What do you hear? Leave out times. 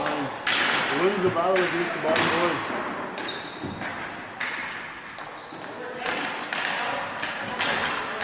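Ball hockey being played on a gym's hardwood floor: sharp, irregular knocks of sticks and ball against the floor and boards, echoing in the large hall. Voices talk and call throughout.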